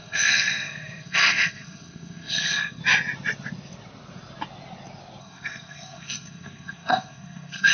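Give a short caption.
A man crying: short broken sobs, sniffs and gasping breaths, with one sharp click.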